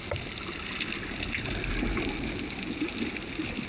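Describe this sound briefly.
Underwater ambience recorded through a camera housing: a steady low wash of water noise with scattered sharp clicks.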